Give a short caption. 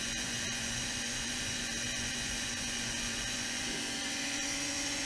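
Ultrasonic cleaning bath running with its liquid-circulation pump: a steady mechanical whine made of several high steady tones over a low hum.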